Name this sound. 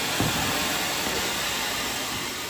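fountain firework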